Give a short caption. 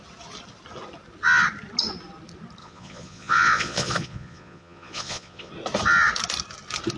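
A crow cawing.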